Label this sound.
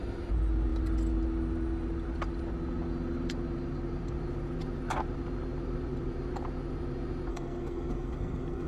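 gun parts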